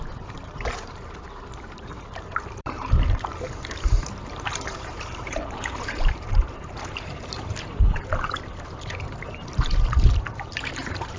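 Kayak paddle strokes splashing and dripping in choppy lake water, with irregular gusts of wind rumbling on the microphone.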